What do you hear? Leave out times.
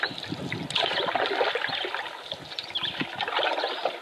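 Canoe paddle strokes in shallow water.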